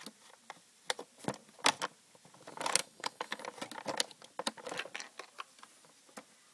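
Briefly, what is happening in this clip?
Hard plastic pieces of a Hot Wheels Car Wash playset being handled and fitted together.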